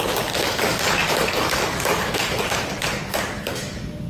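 Audience applauding, a dense patter of hand claps with single sharp claps standing out, dying away near the end.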